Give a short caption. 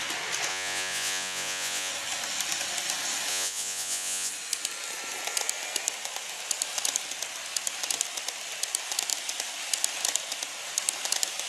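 KATO N-gauge model trains running on the track.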